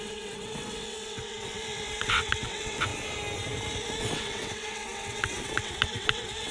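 DJI Spark quadcopter's propellers and motors running with a steady buzzing whine while it hovers and drifts. Several short sharp clicks come over it, one about two seconds in, another about a second later, and three or four close together near the end.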